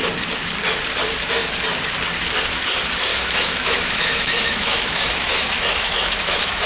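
LGB garden-scale model trains running on outdoor track, with a quick irregular clicking and rattling of wheels on rail over a steady running noise.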